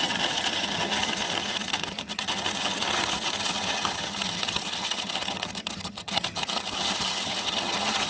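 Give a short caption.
MIG welder with 0.030 solid wire and shielding gas running a weld bead, a steady crackling arc, to build up fill on a log splitter's beam where the wedge broke off.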